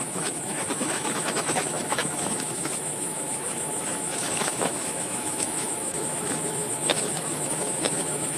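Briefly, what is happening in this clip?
A small hand sickle snipping through young wheat stalks, with the rustle of cut blades being handled and many small sharp clicks, over a steady high hiss.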